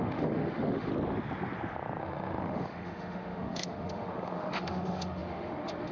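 A hand-held Atlantic croaker croaking: a rapid purring pulse for the first few seconds. From about three seconds in, a steady low engine hum takes over, with a few sharp clicks.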